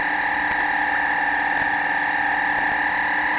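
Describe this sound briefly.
The motor of the RC model pilot boat Pilot 24, heard from on board, running with a steady whine that wavers in pitch.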